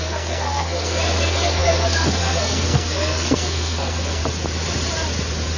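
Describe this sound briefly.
A boat's engine droning steadily, with water rushing and splashing past the hull and wind buffeting the microphone.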